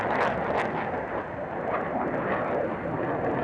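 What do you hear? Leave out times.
Jet roar from a pair of F-15DJ fighters and their twin F100 turbofan engines.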